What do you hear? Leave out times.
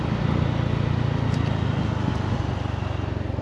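Honda CB150 motorcycle engine running under way, with wind rushing over the microphone.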